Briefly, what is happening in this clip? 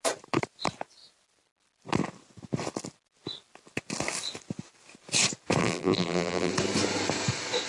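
Gorenje WA 50050 front-loading washing machine washing a load.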